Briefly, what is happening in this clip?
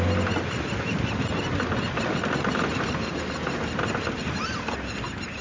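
A squirrel chattering in alarm with rapid, repeated calls, over an open game-drive vehicle running along a dirt track.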